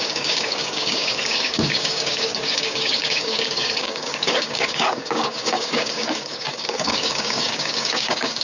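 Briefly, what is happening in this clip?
Chicken and onions frying and sizzling in a pan, with a utensil clicking and scraping against the pan now and then as the food is stirred.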